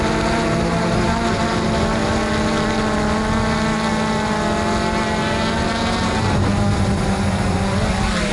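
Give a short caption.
XK Detect X380 quadcopter's motors and propellers whirring loudly, heard from the camera on board, the pitch shifting up and down as the throttle changes.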